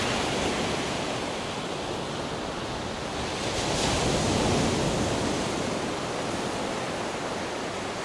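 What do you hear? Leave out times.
Sea waves washing in.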